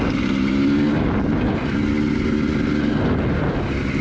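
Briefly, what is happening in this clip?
2003 Honda CR250R two-stroke single-cylinder dirt bike engine under hard riding, its pitch climbing again and again under throttle and falling back.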